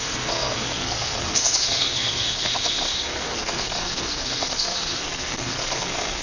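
A wild bird calling: one loud call sliding downward about one and a half seconds in, then a few short high chirps around four and a half seconds in, over a steady outdoor hiss.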